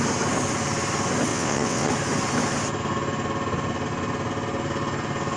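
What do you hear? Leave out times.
Air compressor running steadily while silver chrome is sprayed onto a steel wheel with an air spray gun.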